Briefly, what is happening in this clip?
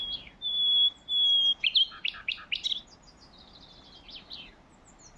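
Several songbirds singing in turn: fast rattling trills, short chirps and a few clear whistled notes.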